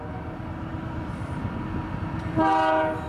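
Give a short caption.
Diesel freight locomotive's air horn sounding a multi-note chord in long blasts.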